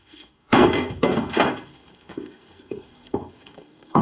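Hatchet chopping kindling on a wooden chopping block: three sharp knocks about a second in, then a few lighter knocks.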